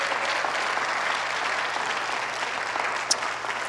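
Congregation applauding, steady and fairly faint, thinning out toward the end.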